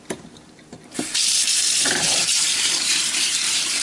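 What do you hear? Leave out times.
Water from a kitchen faucet running into a bowl of cooked macaroni in the sink.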